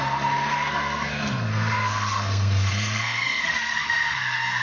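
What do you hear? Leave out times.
A rally car's engine driven hard through a slalom, its pitch repeatedly dropping and climbing again as the driver lifts, brakes and accelerates between gates. Its tyres squeal on the asphalt through the turns.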